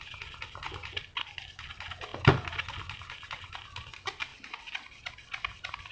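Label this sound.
sanding pad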